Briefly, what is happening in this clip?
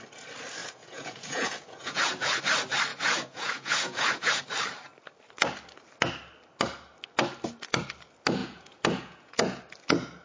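Hand tool cutting into a pine log.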